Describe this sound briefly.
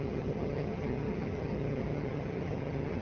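Steady road and engine noise inside a moving car's cabin: an even low rumble with a faint steady hum.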